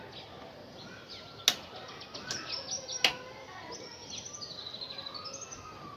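Two sharp metal clicks about a second and a half apart, with a quick run of light ticks between them, as hands work at a bicycle's rear axle. A bird sings in the background in the second half.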